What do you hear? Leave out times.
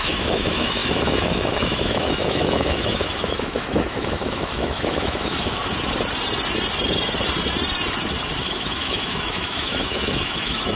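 Gulf surf breaking and washing up the beach, with wind buffeting the phone's microphone.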